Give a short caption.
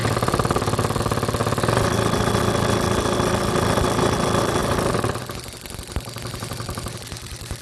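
Battery-powered drill spinning an aircraft magneto with no impulse coupling.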